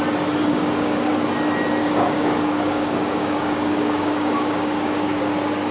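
Steady mechanical hum with a constant droning tone and an even hiss over it, like a fan or air-handling unit running.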